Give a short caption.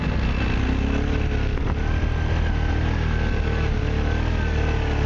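ATV engine running as it is ridden over a rough grass track, its pitch rising and falling with the throttle.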